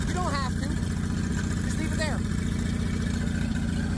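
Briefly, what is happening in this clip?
Old race car's flathead engine running steadily at low revs while the car is driven slowly.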